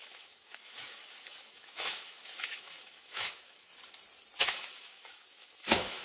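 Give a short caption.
Machete chopping at the base of a plant among dry brush.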